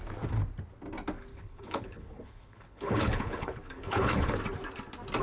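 Three pulls on a lawnmower's recoil starter cord, each cranking the Briggs & Stratton engine for about half a second. The engine does not catch and run between or after the pulls.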